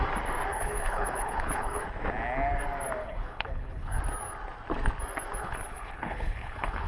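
Mountain bike descending a dirt singletrack: tyres on dirt and a steady wind rush on the microphone, with the bike rattling and knocking over roots and bumps. A short wavering tone rises and falls about two and a half seconds in.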